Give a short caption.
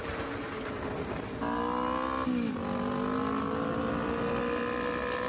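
Custom Kawasaki Ninja 250 cafe racer's engine and exhaust running on the road.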